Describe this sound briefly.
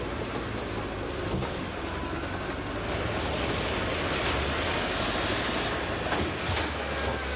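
Tracked timber harvester at work felling trees: steady diesel engine rumble with hydraulic noise and clanking, and sharp knocks a few times as the head grips and cuts trunks.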